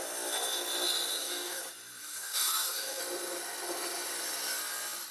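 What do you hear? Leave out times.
Tile saw cutting through a small geode: a steady grinding whine over a humming motor.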